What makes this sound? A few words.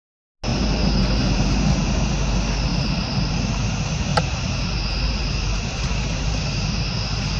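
insects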